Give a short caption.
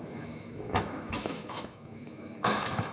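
Air rifle's action being opened for loading.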